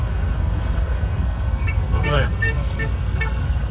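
Steady low rumble of an idling semi-truck diesel engine, with a few faint ticks between about two and three and a half seconds in.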